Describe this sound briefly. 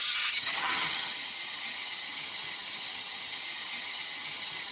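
Hammer blows on a hand-held punch driven into a red-hot square iron bar over the anvil: about a dozen ringing strikes.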